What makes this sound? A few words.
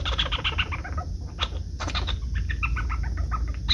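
squirrel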